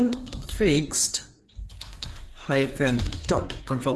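Computer keyboard being typed on, a quick run of keystroke clicks, with a voice talking over it in places.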